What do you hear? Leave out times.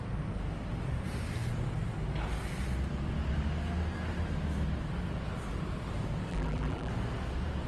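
Busy city street ambience: a steady rumble of buses and cars, with passers-by talking.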